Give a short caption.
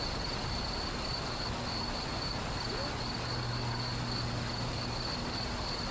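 Shallow river flowing over stony riffles, a steady hiss of running water, with crickets chirring constantly above it in a fast pulsing trill. A low hum fades in and out in the background.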